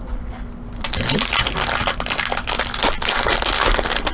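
Foil wrapper of a Topps Chrome baseball card pack being torn open and crumpled by hand. The dense crinkling starts about a second in and stops abruptly near the end.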